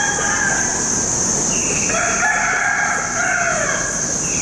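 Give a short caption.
Roosters crowing again and again.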